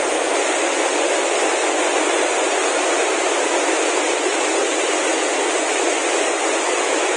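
Many spinning machines in a factory hall running together: a loud, steady, even mechanical din with no distinct beat.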